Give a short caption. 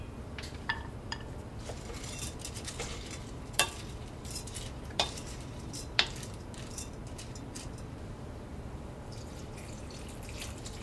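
A wooden spoon stirring uncooked rice with chopped burdock and shiitake in an enamelled pot: soft rustling and scraping.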